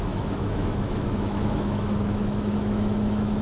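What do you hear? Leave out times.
Cab noise of a Mitsubishi Fuso heavy truck under way: the diesel engine hums steadily under road and tyre noise, its pitch stepping and gliding up and down as the truck changes speed, with a few short hisses.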